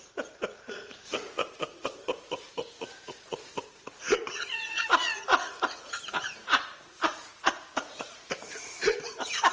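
People breaking into fits of laughter, in short rapid bursts that grow louder about four seconds in.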